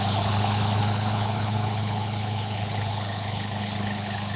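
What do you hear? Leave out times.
GOAT32 remote-control slope mower's small air-cooled vertical-shaft engine running.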